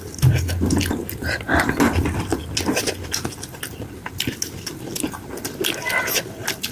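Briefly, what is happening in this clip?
A meal of rice eaten by hand: fingers squishing and mixing cooked rice on a plastic plate, with chewing, heard as faint, irregular clicks and smacks.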